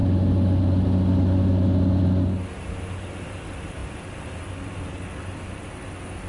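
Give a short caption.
Cabin noise inside a Cessna Caravan in flight: its single PT6A turboprop engine and propeller make a loud, steady drone.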